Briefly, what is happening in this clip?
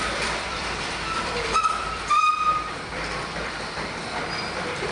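Hyundai 220LC-9S crawler excavator's diesel engine running steadily.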